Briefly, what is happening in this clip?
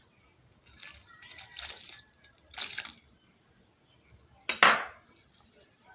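Hands scraping and mixing flour and butter in a plastic bowl, in short bursts.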